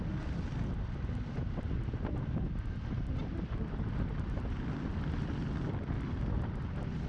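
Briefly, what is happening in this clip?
Wind rushing over the microphone of a moving motorcycle, with the bike's engine running underneath.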